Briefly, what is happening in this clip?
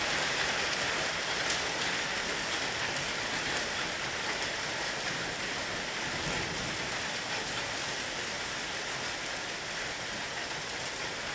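Hailstorm: hailstones and rain pelting down on grass and gravel, a dense, steady clatter.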